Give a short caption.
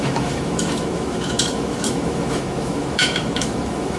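Scattered light clicks and taps of small plastic boiler parts being handled and fitted by hand, over a steady low background hum.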